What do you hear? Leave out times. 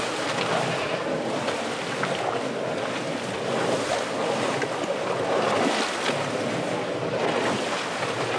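Continuous rushing of a fumarole's steam vent and hot spring, swelling louder now and then.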